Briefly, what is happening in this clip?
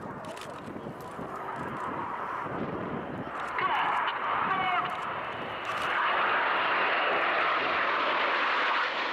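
A formation of BAE Hawk T1 jets flying past.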